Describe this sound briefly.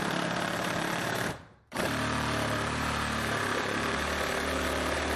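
Reciprocating saw cutting a round hole through a plywood subfloor: a few clicks and knocks of the blade being set.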